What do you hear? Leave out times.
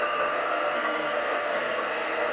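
Black Diamond Professional hair dryer running steadily at speed, a rushing blast of air with a motor whine.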